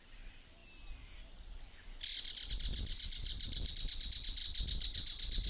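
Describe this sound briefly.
Wild bush calls.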